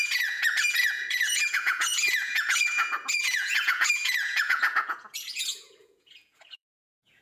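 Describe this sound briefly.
Small birds chirping and squawking.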